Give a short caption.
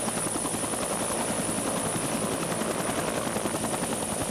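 Bell UH-1 Huey helicopter's turbines and rotor running steadily as it lifts off and departs, with a thin high whine over the rotor beat.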